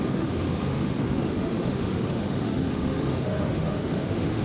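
Mario Crosta fabric brushing machine running steadily: an even, unbroken drone and hiss from its motors and rollers as the fabric web runs through.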